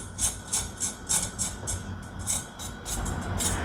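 Whole chicken sizzling in a hot air fryer basket: a quick, faint run of crackles and pops from the hot fat and skin, several a second.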